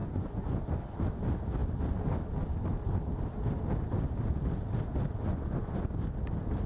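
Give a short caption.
Loud, steady wind buffeting the microphone of a camera on a road bike riding at speed.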